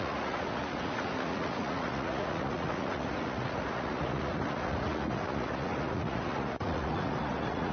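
Steady roar of street traffic on a busy multi-lane road, a continuous wash of engine and tyre noise with some wind on the microphone. The sound drops out for an instant about six and a half seconds in.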